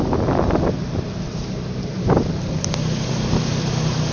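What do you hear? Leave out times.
Jet boat engine running steadily.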